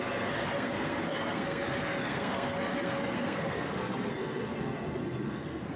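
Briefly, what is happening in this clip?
Moscow metro train pulling into an underground station and slowing to a stop.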